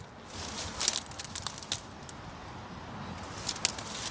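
Dry dead bracken, brambles and leaf litter crackling and rustling as someone pushes through on foot, in scattered sharp crackles, loudest about a second in.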